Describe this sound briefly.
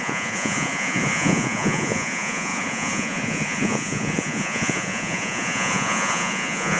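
Twin turboshaft engines of a US Coast Guard MH-60 Jayhawk helicopter running on the ground before take-off.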